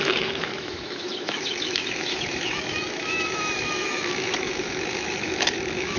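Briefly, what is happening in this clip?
Steady road and wind noise from riding a gravel bike, with a constant hum under it and a few faint squeaks and a click.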